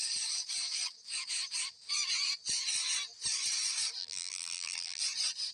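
Coucal nestlings giving a loud, high-pitched rasping hiss in irregular bursts broken by short gaps: begging or alarm hissing from the nest.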